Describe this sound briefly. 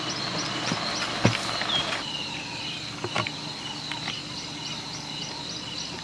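Bush ambience: a steady high insect drone with regular trains of chirping pulses, and a few short descending bird whistles. Scattered sharp clicks and knocks come through.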